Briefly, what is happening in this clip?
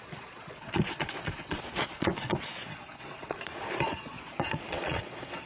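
Shallow forest stream trickling throughout.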